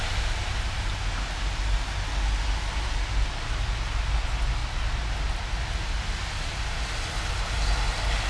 all the mornings of the ... - aug 26 2013 monday 07:18
Maribor, Slovenia